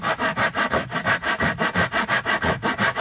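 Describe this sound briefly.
Hand saw cutting through an old weathered wooden plank in fast, even back-and-forth strokes.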